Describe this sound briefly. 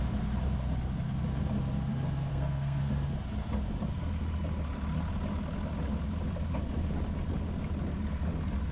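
A vehicle's engine running with tyre and road rumble as it drives over a dirt two-track and onto a gravel road.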